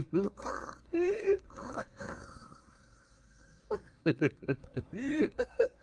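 A man laughing hard in quick, repeated bursts, dropping to a breathy lull in the middle before breaking into laughter again.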